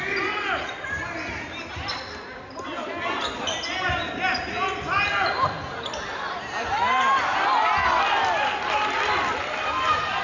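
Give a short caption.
Basketball game play on a hardwood gym floor: a ball bouncing on the court and sneakers squeaking as players cut and run.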